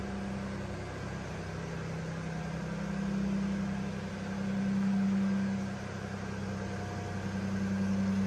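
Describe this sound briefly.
Daihatsu Hijet kei truck's small engine.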